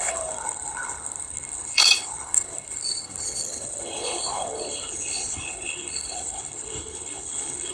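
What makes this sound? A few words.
crickets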